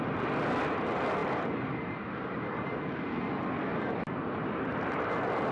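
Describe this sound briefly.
F-35B's F135 jet engine and shaft-driven lift fan running at hover power in STOVL mode: a loud, steady jet roar as the fighter hangs in slow hovering flight.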